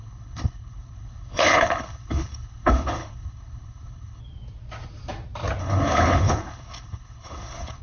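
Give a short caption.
Irregular clatters and knocks of tools and hardware being handled and moved about on a garage workbench.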